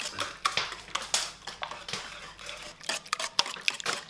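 Wire whisk beating egg yolks in an enamel bowl, its wires clicking and tapping against the bowl in quick, uneven strokes.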